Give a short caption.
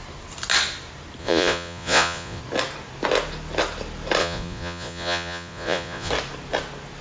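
Close-miked eating of spicy duck meat with rice: chewing, wet mouth smacks and clicks.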